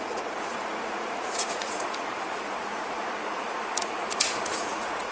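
Scissors cutting through a strip of paper: a few short, sharp snips in small groups, near the start, about one and a half seconds in, and twice just past three and a half seconds in, over a steady low hiss.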